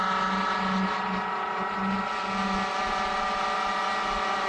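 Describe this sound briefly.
Forklift hydraulic pump running steadily to power a clamp-on drum rotator as it turns a steel drum over.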